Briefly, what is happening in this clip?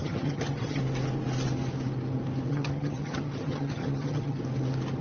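Sheets of bouquet wrapping paper rustling and crinkling in intermittent short bursts as they are handled, laid flat and smoothed. A steady low hum runs underneath.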